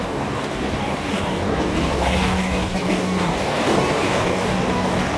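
Waves washing against the stone blocks of a sea jetty, with wind: a steady rushing noise with a faint low hum underneath.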